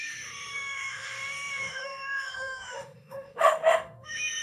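Calico cat giving an angry, drawn-out meow that lasts about three seconds and sinks slowly in pitch. Two short, loud, sharp sounds follow, and another long meow begins near the end.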